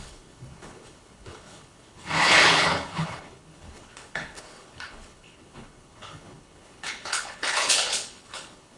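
Household handling noises: a scraping rush lasting about a second, then scattered faint ticks, and near the end a quick run of clatters and scrapes as things are handled at a kitchen counter.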